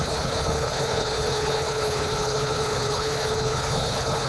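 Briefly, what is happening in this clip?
Small quadcopter drone's motors and propellers whining steadily as it hovers and climbs, heard from the drone's own onboard microphone. The pitch wobbles briefly a few times as the motors adjust.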